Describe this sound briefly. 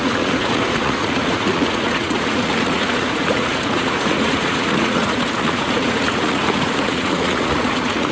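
Steady rush of water flowing in a narrow irrigation channel.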